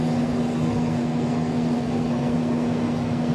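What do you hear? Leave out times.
Steady mechanical hum with one strong constant tone, unchanging throughout, like a motor or appliance running.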